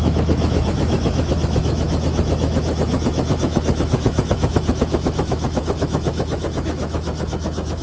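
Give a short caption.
Light helicopter running on the ground: its two-blade main rotor beats in a rapid, even chop over the steady hum of the engine.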